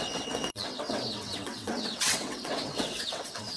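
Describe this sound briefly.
Hand saw cutting through a piece of wood in two bouts of quick back-and-forth strokes.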